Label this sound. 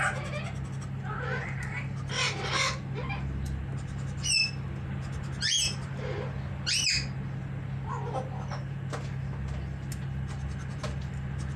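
parrot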